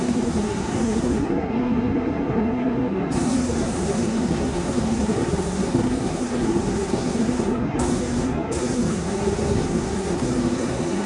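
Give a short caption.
Gravity-feed paint spray gun hissing steadily as compressed air atomises paint onto the car's bodywork, over a steady low hum.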